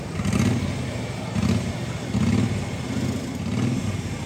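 Modified lawn mower engines running, swelling and dropping back in uneven revs about once a second.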